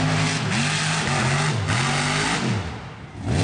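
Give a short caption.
Big-engined mud truck, a vintage Ford pickup, revving hard through deep mud. The engine pitch climbs and falls again and again over a loud rush of noise.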